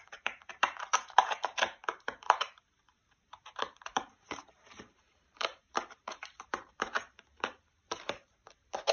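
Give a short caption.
Tiny paper pieces being pushed out of a die-cut snowflake frame with a pointed poking tool. It makes a run of light clicks and paper crackles in short spells, with brief pauses between them.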